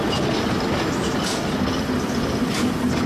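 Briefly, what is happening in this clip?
Electric trams running on the narrow-gauge track: a steady low motor hum and rolling rumble as one tram pulls away.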